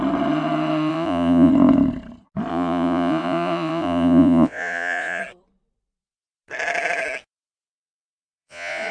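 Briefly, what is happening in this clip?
Farm animal calls one after another.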